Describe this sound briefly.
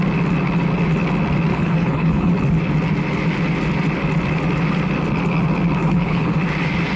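Steady rush of wind over the camera microphone, with road noise, on a road bike riding along asphalt.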